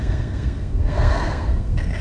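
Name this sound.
breathing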